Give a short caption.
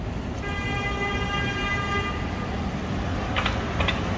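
City street traffic with vehicles running past.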